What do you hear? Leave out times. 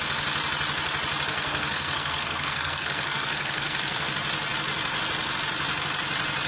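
Hightex 72008 heavy-duty pattern sewing machine running steadily as it stitches multi-layer polyester webbing.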